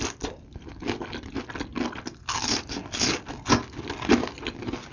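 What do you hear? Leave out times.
Close-miked chewing and crunching of crispy Korean fried snacks, a dense run of crackly mouth clicks.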